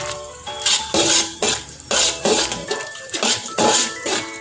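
A metal ladle stirring sauce in a metal wok, knocking and scraping against the pan in repeated clinks, about two or three a second.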